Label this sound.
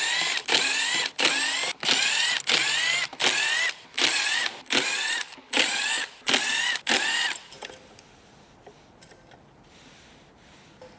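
screwdriver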